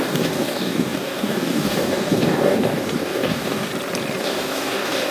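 Curry gravy simmering in a pot on the stove: a steady bubbling hiss with faint ticks now and then.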